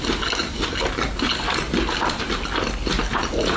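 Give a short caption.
Close-miked chewing and biting of grilled pork shashlik wrapped in soft flatbread, with many quick wet mouth clicks and smacks throughout.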